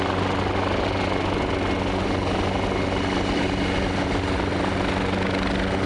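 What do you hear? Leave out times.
AgustaWestland AW189 helicopter running on the ground: the steady low beat of the turning main rotor over the sound of its twin turboshaft engines.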